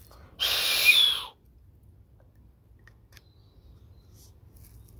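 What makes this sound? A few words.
leaf litter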